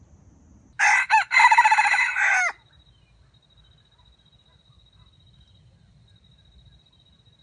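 Red junglefowl rooster crowing once, about a second in. The crow is short and loud, under two seconds long, with a brief break early on and a falling end. A faint steady high whine continues afterwards.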